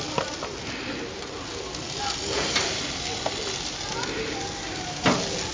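Marinated chicken sizzling steadily on a charcoal barbecue grill. A few sharp clicks come through, the loudest near the end.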